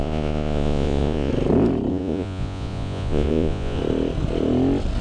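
KTM 690 SMC R supermoto's single-cylinder engine revving up hard under acceleration for about two seconds, then the throttle opened and closed in four or so quick surges.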